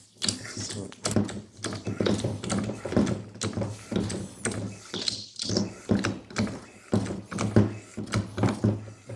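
Parker hydraulic hand pump worked stroke after stroke by its lever, driving a KarryKrimp crimper down to crimp a fitting onto a hydraulic hose: a steady series of mechanical clicks and knocks from the pump and lever.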